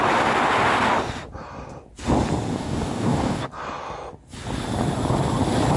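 Three long breaths blown into a small stainless-steel wood gas stove to fan its fire, each a rush of air lasting a second or two, with short pauses between them for breath.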